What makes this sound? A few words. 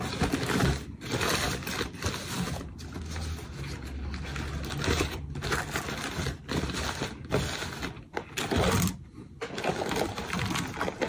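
burger wrapper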